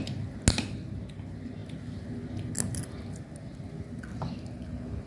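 A person chewing a mouthful of rice noodles, with a few sharp clicks of chopsticks; the loudest clicks come just under a second in and near three seconds in.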